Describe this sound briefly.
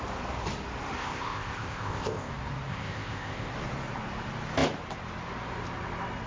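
Steady low rumble of road traffic.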